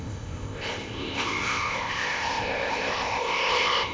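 Many pigs squealing together, building from about one and a half seconds in and loudest near the end, over a steady low rumble.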